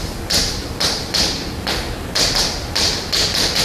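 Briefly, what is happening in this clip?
Chalk tapping and clicking against a chalkboard while writing numbers.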